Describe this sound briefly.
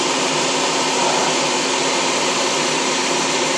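Benchtop solder fume extractor fan running steadily: an even rush of air with a faint steady hum.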